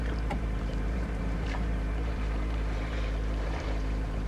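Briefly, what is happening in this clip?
Steady low mechanical hum.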